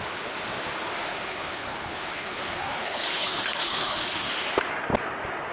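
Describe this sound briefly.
Steady rush of a waterfall and rapids cascading down granite slabs.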